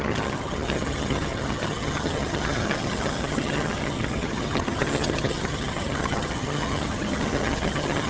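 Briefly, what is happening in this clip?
Steady rush of wind on the camera's microphone mixed with the rumble of a mountain bike's Maxxis Minion tyres rolling fast over a dirt forest trail.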